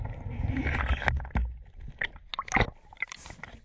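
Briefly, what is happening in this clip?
Muffled underwater sound from a camera in the water: water gurgling and rushing with low rumbles, and many sharp clicks and knocks from hands working a speargun's bands and line.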